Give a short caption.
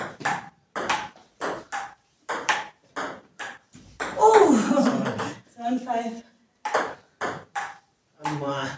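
Table tennis rally.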